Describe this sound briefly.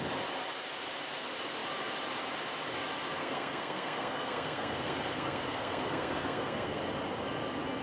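South African Railways class 19D 4-8-2 steam locomotive running, heard from its footplate: a steady loud mix of the engine working and wheels on the rails.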